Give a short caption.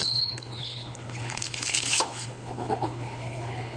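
Crisp baked cookies rustling and clattering against each other in a glass bowl as a hand picks through them, in two spells of crackly scraping.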